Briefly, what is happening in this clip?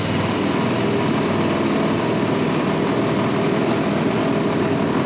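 Go-kart engines running loud and steady as the karts race around the track.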